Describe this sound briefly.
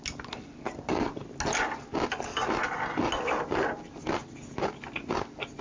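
Close-miked eating: chewing and crunching food.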